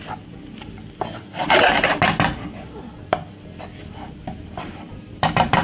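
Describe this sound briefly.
A spatula stirring and scraping vegetable fried rice around a pan, with a faint steady sizzle underneath.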